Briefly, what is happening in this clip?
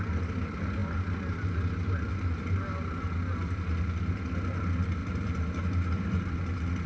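Motorcycle engine idling steadily, a low, even hum, with indistinct voices in the background.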